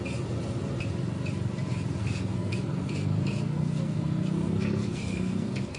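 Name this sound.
wok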